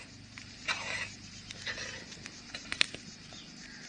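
Metal tongs scraping and clicking against a metal griddle plate over a wood fire: a short scrape about a second in, then a few sharp clicks.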